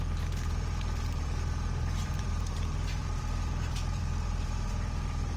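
A fishing boat's onboard engine running steadily, a constant low drone, with a few faint clicks over it.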